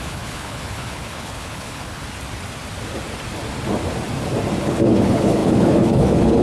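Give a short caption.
Steady rain with a long roll of thunder.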